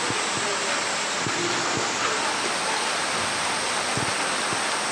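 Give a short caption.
Heavy rain falling in a steady, even hiss.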